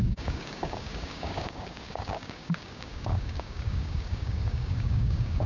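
Light rain falling, with scattered drops ticking on leaves and branches. A low rumble cuts off abruptly just after the start.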